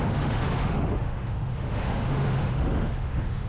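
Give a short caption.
Small boat running at speed through a chop: a steady low engine drone under heavy wind noise on the microphone.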